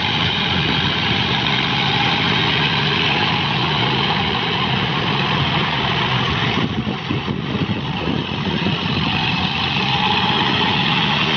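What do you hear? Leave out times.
John Deere 5045D tractor's three-cylinder diesel engine running steadily under load as it drives through paddy mud on cage wheels.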